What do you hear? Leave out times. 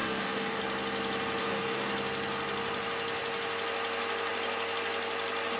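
Milling machine spindle motor switching on with a click and spinning up.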